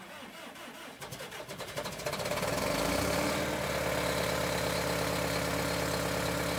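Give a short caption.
2000 Orion V (05.501) transit bus engine started from cold.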